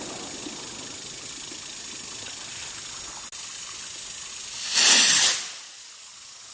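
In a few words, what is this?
fireworks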